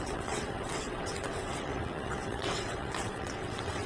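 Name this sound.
spoon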